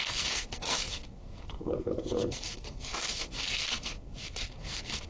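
Thin Bible pages being leafed through by hand: a run of quick, papery rustles and flicks as the pages are turned one after another.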